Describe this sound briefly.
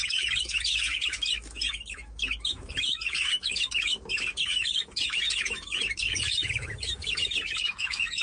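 Several budgerigars chattering and warbling: a dense run of quick overlapping chirps, with a few brief pauses.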